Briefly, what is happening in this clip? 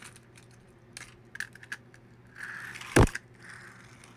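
Sharp clicks and clacks of metal die-cast toy cars and a plastic toy track being handled and knocked together, in scattered single hits and short clusters.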